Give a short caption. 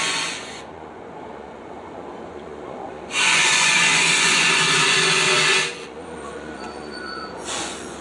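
Metro-North push-pull commuter train passing close by. Three loud bursts of hiss sit over a steady rumble.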